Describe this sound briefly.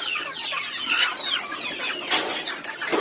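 A large flock of young chickens cheeping and clucking continuously, many short overlapping calls, with a few sharp knocks among them.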